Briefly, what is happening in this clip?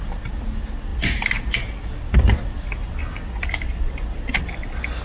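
Plastic clicks and light ticks from hands working a multi-pin wiring connector of the car's body control module, opening it and releasing its locks.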